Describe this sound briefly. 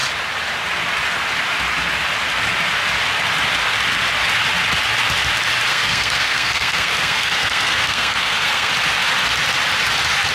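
HO scale model trains rolling along sectional track: a steady rushing hiss of small metal wheels running on the rails.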